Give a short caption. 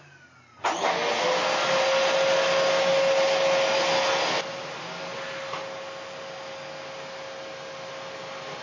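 Household vacuum cleaner running steadily.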